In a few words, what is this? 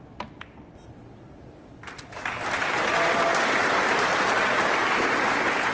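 applause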